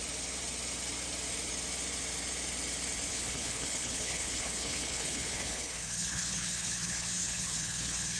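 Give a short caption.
Branson compact tractor's diesel engine running steadily.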